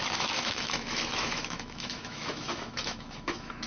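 Foil booster-pack wrapper crinkling as it is picked up and handled: a dense crackling rustle for the first second or so, thinning to scattered crinkles.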